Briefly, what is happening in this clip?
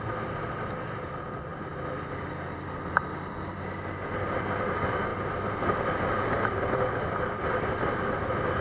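A vehicle engine running steadily.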